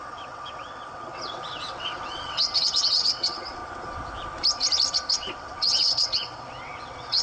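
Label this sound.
parrotlet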